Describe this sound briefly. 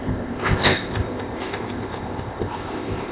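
A frosted-glass door to the toilet room being pushed open.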